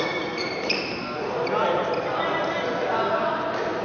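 Court shoes squeaking on a badminton court mat during a doubles rally, with one sharp racket-on-shuttlecock hit about a second in. Voices in the echoing hall follow.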